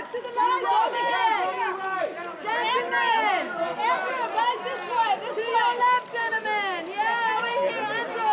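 Several raised voices overlapping, press photographers calling out at once to get the posing group's attention.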